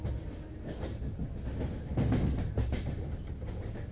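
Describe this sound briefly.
LHB passenger coach running on the rails: a steady low rumble of wheels on track, with irregular clickety-clack as the wheels pass over rail joints.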